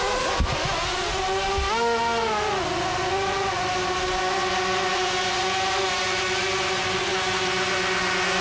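Electric motors and propellers of small RC VTOL aircraft in hover, a steady whine. The pitch swells and dips about one and a half seconds in, then holds nearly steady.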